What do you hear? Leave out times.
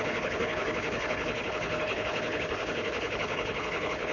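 A Cummins 6CTA 8.3-litre six-cylinder marine diesel idling with a fast, even clatter. A steady tone hums alongside it.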